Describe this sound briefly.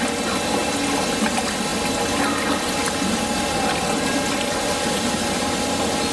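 Steady rush of running water in a penguin pool, with a constant machine hum underneath.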